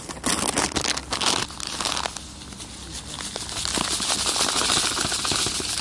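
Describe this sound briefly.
Plastic groundbait packaging crinkling and rustling while feeder groundbait is mixed by hand.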